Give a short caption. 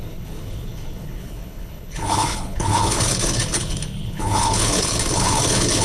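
Household sewing machine stitching a fabric seam in two runs.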